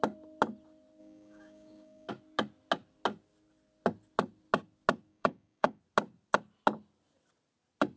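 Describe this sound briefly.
Hammer striking nails into the wooden formwork boards.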